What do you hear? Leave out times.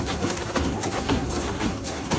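Automated side-loader garbage truck tipping a cart over its hopper.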